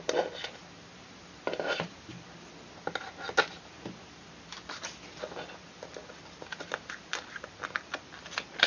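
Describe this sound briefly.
Hand-handling noises at a craft bench: irregular small clicks, scrapes and crinkles as a grass-flocked sheet is pressed and fitted onto a plastic display base.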